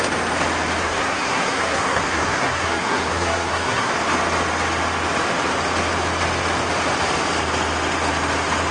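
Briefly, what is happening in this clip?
Crop Star NSG 930 combine harvester running while harvesting paddy, its engine and threshing machinery making a loud, steady low drone.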